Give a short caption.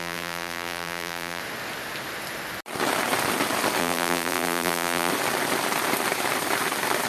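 Heavy rain falling on wet pavement and street, a steady hiss.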